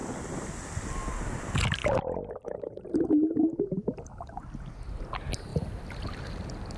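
Ocean surf washing over a camera held at the waterline. The rush of breaking waves turns suddenly muffled and gurgling about two seconds in as the camera goes under a wave, and the open surf sound gradually returns near the end as it comes back up.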